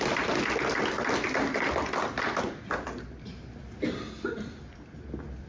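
A small audience clapping after a speech, dying away about three seconds in, followed by a couple of light knocks.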